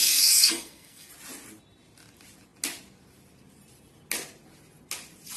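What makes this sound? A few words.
cutter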